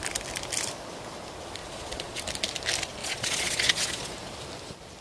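Small coffee sachet crinkling as it is handled, torn open and emptied, in two spells of crinkly rustling, the second longer, dying away after about four seconds.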